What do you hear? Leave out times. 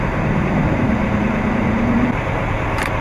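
A heavy engine idling steadily and loudly.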